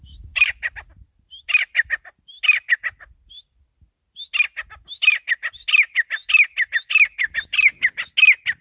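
Grey francolin calling loudly in repeated phrases, each a sharp high note followed by quick falling notes. Three short phrases come a second apart, then from about halfway a continuous run of phrases that stops shortly before the end.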